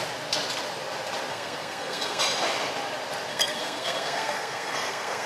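Steady rushing background noise at a busy noodle stall, with a few sharp clinks and knocks of crockery and utensils.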